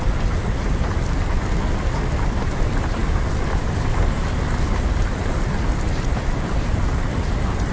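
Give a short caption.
Steady, heavy rain with many small drop taps over a deep, constant rumble.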